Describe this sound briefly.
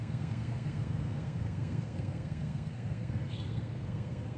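Steady low rumble of motor traffic.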